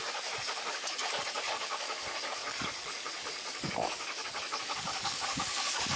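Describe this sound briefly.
A dog panting rapidly close to the microphone.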